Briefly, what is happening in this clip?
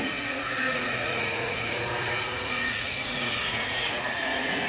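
Electric power tool motor running under load, its pitch sagging and recovering as it works.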